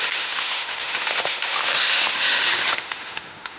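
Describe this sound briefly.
Rustling of thin tent fabric and scraping of fibreglass tent poles as they are worked into the sleeves, broken by short high-pitched wordless exclamations of strain.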